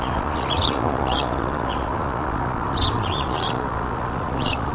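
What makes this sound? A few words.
air gun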